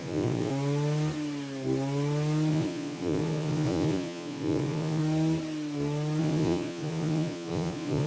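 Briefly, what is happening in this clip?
Mitsubishi TL231 23cc two-stroke brush cutter revving with its metal blade spinning free.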